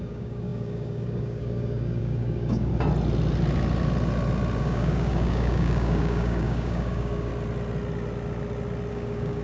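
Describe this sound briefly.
Kubota V3300 four-cylinder diesel engine of a Multiquip Whisperwatt DCA-40SSKU generator running steadily.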